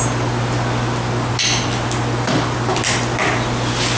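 A handful of short, sharp clicks and light knocks as a small video camera is handled, unclipped from its mount and set down on a steel welding table, over a steady low hum.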